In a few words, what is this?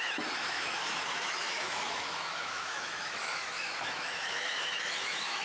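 RC car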